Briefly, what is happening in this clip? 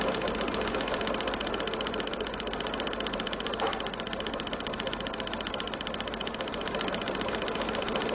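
Mini thermal transfer ribbon slitting machine running, its rollers and rewind shaft turning as the ribbon is slit and wound onto paper cores.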